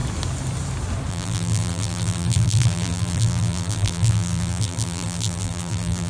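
Wood campfire crackling, with scattered sharp pops at irregular intervals over a low steady hum.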